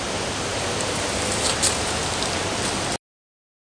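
Steady, even hiss of outdoor background noise, with a faint click about two seconds in; it cuts off suddenly a little after three seconds.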